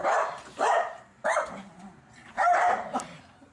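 A small dog barking: several barks in quick succession, then a few more spaced about a second apart, stopping shortly before the end.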